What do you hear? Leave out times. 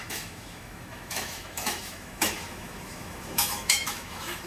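Irregular clinks and clatters of kitchen utensils against plates and trays as food is plated at a kebab counter, over a steady low hum.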